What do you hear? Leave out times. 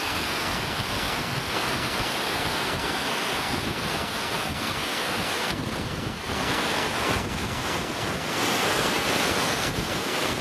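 Sea surf washing and breaking against a rocky shore, a steady rushing hiss, with wind buffeting the microphone as a gusty low rumble.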